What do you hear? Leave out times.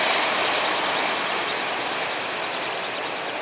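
Boeing 747-400 jet airliner's four turbofan engines on landing approach.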